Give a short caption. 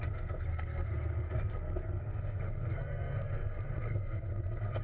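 Peugeot 207 rally car heard from inside the cabin while it drives a dirt road stage: the engine runs under steady load, its pitch drifting up and down a little, over a constant low road and drivetrain rumble.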